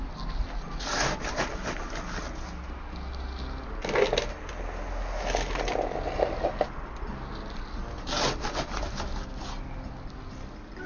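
Coarse, gritty potting mix poured from a scoop into a pot, the grains rattling and crunching in several short pours.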